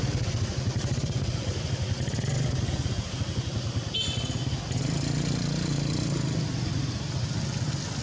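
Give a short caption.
A motor engine running steadily nearby, its low hum swelling and fading like passing motor traffic.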